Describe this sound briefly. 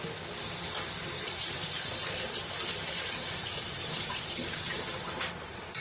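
Kitchen cookware sounds: a steady hiss with scattered light ticks.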